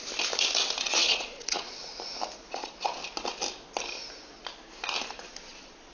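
Dog mouthing and chewing a small hollow plastic ball, giving irregular crackling, crunching clicks of the plastic. They come thick in the first few seconds and thin out near the end.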